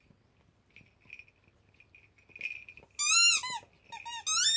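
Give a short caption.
A cocker spaniel chewing a rubber chicken squeaky toy, which gives short, pitched squeals that mostly fall in pitch. They come in three spells of rapid squeaks with quiet gaps between them.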